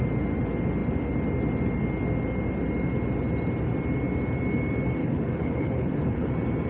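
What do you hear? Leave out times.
Steady cabin drone of an Airbus A319 in flight, heard from a window seat beside the engine: jet engine and rushing air with a faint steady whine.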